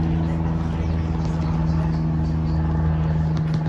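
Steady low mechanical hum of a running engine or motor, holding one pitch.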